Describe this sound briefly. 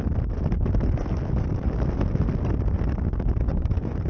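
Wind blowing across a GoPro's microphone on the open deck of a moving ferry: a loud, steady rush.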